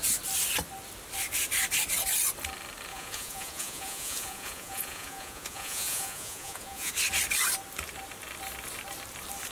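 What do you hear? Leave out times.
Knife slicing raw pork on a wooden chopping board: groups of short rasping strokes.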